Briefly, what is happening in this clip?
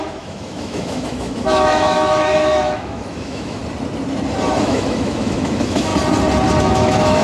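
BNSF diesel freight locomotives sounding their multi-tone air horn in a series of blasts.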